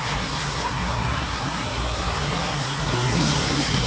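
Street traffic on a wet road: a steady low engine hum from passing and idling vehicles under a hiss of tyre and road noise.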